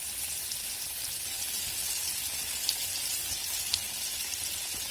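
Rice-flour-coated surmai (seer fish) steaks shallow-frying in oil in a tawa on a medium flame: a steady sizzle with scattered small crackles. A single soft knock near the end.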